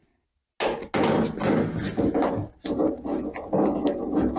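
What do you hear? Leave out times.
Work gloves being pulled on and worked over the hands.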